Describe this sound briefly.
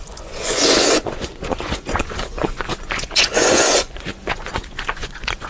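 Close-miked chewing of mulhoe, cold raw fish with crunchy vegetables and somen noodles in a spicy broth, with many small wet clicks and crunches.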